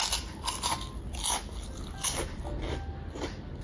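A person biting into a crispy fried chip with a loud crunch, then chewing it with a run of smaller crunches a little under a second apart.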